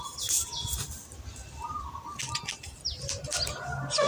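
Haircutting scissors snipping a few times, short sharp cuts, as hair is trimmed. Small birds chirp in the background.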